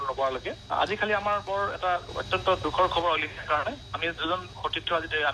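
Continuous speech in Assamese from a radio news report, the voice sounding narrow, as over a telephone line.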